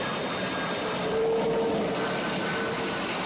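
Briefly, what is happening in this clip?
F-22 Raptor's twin jet engines running at taxi power: a steady high turbine whine over a constant rushing noise.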